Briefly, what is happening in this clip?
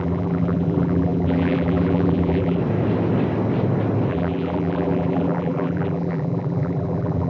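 Piston-engine propeller aircraft droning: a dense, steady rumble.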